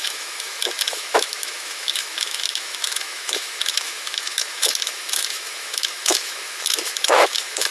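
Screwdriver driving home the carburetor's mounting screws on a Briggs & Stratton 500 series engine: scattered small clicks and scrapes of metal on metal, with a few louder knocks near the end.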